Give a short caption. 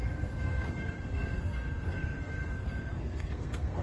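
Freight train of autorack cars rolling away.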